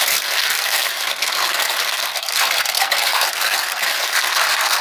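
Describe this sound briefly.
Live undulated surf clams being scrubbed by hand in a plastic basin of water: shells clattering and grinding against one another with water sloshing, in several spells broken by short pauses.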